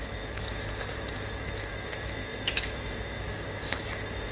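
Foil being peeled and torn off the neck of a champagne bottle: faint crinkling with scattered small clicks, a couple of them sharper around three and four seconds in.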